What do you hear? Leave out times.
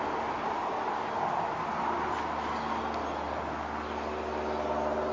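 Dogs digging and snuffling among rocks in dry garden soil, over a steady low hum.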